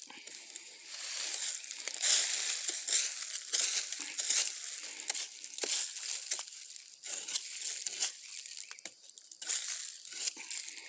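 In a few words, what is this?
footsteps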